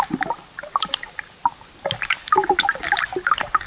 Lithuania, Vilnius, on a tiny ice
contact microphones placed on a tiny ice of the river's edge
30 January 2013